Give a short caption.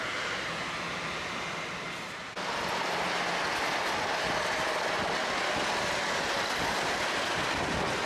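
Steady rumbling, rushing noise of a moving vehicle.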